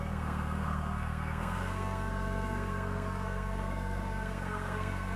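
Kubota BX25D sub-compact tractor's three-cylinder diesel engine running steadily while the tractor pushes snow with its loader-mounted plow. The engine speed steps up slightly about one and a half seconds in, then holds.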